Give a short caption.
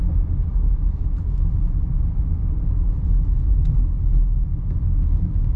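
Hyundai Tucson driving slowly on a rough dirt road, heard from inside the cabin: a steady low rumble of the tyres and running gear on the unpaved surface, mixed with engine hum.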